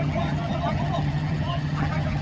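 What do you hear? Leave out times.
Players' shouts and calls on a football pitch over a steady low hum, with two sharp thuds of the ball being kicked.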